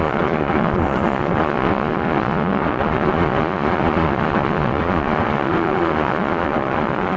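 Ice breaking off the Perito Moreno Glacier's front and crashing into the lake: a loud, steady roar of falling ice and churning water.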